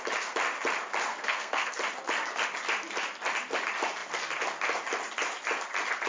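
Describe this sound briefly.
A small audience applauding steadily, many hands clapping close together.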